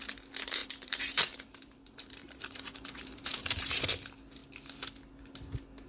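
Foil wrapper of a trading card pack crinkling and tearing as it is torn open by hand, in three bursts: at the start, about a second in, and around three seconds in.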